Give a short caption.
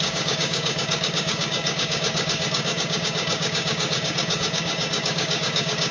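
Computerized embroidery machine running steadily, its needle stitching rapidly through the fabric in the hoop with a fast, even hum.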